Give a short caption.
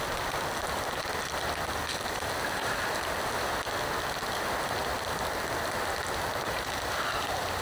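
Grated potato frying in olive oil in a pan over a campfire: a steady sizzle with scattered small crackles and pops.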